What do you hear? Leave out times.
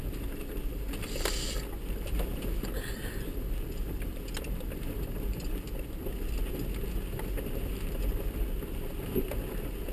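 Low, steady rumble inside the cabin of a 4x4 driving slowly over a rocky off-road track: engine running and tyres rolling over loose rock, with occasional clicks and knocks from the vehicle.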